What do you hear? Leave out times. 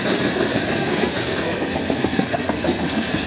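Coal train's hopper cars rolling past: a steady rumble and clacking of steel wheels on the rails that does not let up.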